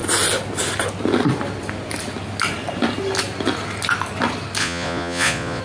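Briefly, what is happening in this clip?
A person chewing and biting chicken curry with rice, eaten by hand: short mouth clicks and smacks at irregular intervals, over a faint steady low hum.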